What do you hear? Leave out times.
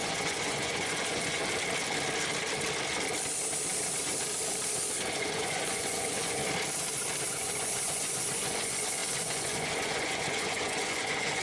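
Motor-driven cast-iron ice gola shaver running steadily, its blade scraping a spinning block of ice into fine shavings. The high scraping hiss grows and eases at intervals.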